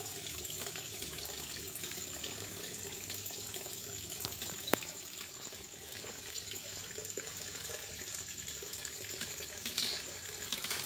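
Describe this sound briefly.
Steady trickle and splash of water moving in a planted aquarium with a cascading waterfall feature, with a faint steady high whine throughout.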